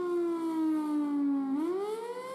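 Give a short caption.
Federal Signal Thunderbolt 1000 mechanical siren, with its blower, sounding loudly.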